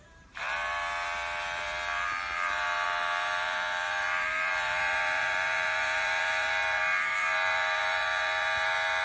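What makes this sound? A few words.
hair clipper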